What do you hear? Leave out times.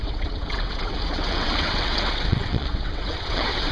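Sea water rushing and splashing along the bow of a moving boat, a steady even wash with a low rumble underneath.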